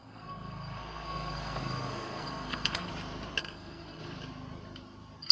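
A motor vehicle passes, its engine hum and road noise swelling and fading over a few seconds. Small sharp clicks from the circuit board and tools being handled come through, the loudest two near the end.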